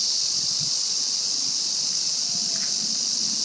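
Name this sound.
cicada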